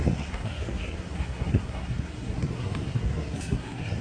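Open-air sound of a football training session: irregular low thuds and rumble with faint, distant voices of players.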